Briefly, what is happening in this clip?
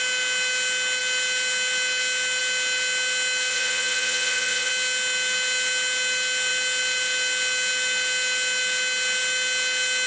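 Small high-speed tool-post grinder on a clockmaker's lathe.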